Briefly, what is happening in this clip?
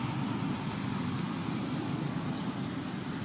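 Steady outdoor background noise: a low rumble with a hiss above it and a few faint crackles.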